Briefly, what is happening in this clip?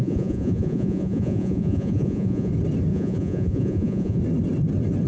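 Steady low rumble of jet engines and rushing air heard inside an airliner cabin during a takeoff.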